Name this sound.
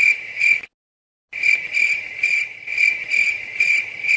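cricket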